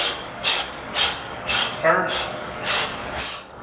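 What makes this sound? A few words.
breathing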